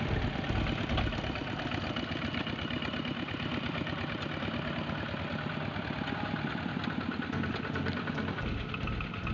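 Single-cylinder diesel engine of a two-wheel walking tractor running steadily with a fast, even chugging beat as it pulls a trailer loaded with rice sacks.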